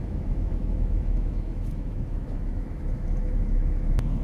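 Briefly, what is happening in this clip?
A car driving steadily on a paved road, heard from inside the cabin.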